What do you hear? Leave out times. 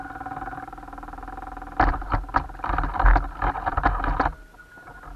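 Motor of a small radio-controlled boat whirring in short on-off spells, mixed with sharp clicks and knocks.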